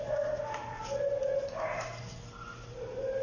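A dog whining in the background in a few drawn-out, thin high notes with quieter gaps between them.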